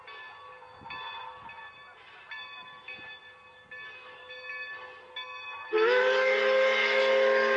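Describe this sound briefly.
Train whistle sounding a chorded note in the long, long, short, long pattern of the grade-crossing signal, the loudest thing here. Afterwards the train's running noise beats in a steady rhythm.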